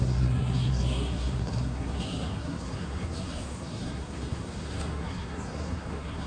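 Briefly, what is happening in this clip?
Outdoor background ambience.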